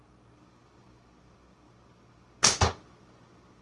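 A slingshot shot with tapered 0.8 flat bands and an 11 mm steel ball: two sharp cracks a fraction of a second apart, near the end. The shot misses the spinner target.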